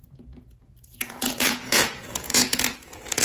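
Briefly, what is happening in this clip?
Old book pages and clear tape being handled. There are faint scattered rustles and clicks.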